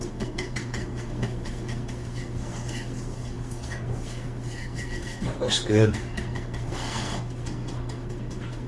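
Small metal wire whisk stirring a dry spice rub in a ceramic bowl, its wires ticking and scraping against the bowl in quick repeated strokes.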